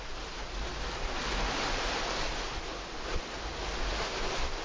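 Sea water rushing and breaking along the hull of a sailing catamaran under way, loud, with wind buffeting the microphone.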